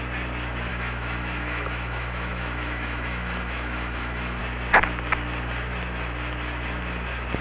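Open air-to-ground radio channel between transmissions: a faint steady hiss and hum with a low tone pulsing on and off. A sharp click about four and a half seconds in, and a few smaller clicks later.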